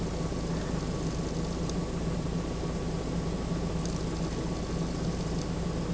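Steady low hum, without change, inside the cabin of a parked 2001 VW Golf Mk IV.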